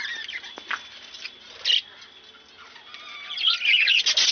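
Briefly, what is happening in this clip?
A small flock of budgerigars chattering and squawking.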